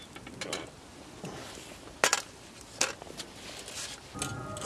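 Camp cookware and utensils clinking, with two sharp clinks among soft handling sounds.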